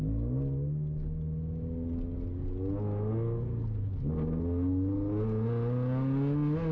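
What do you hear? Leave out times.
Turbocharged 2013 Scion FR-S flat-four engine and its resonator-free titanium center-exit exhaust, heard from inside the cabin, pulling under acceleration. The revs climb and fall back several times.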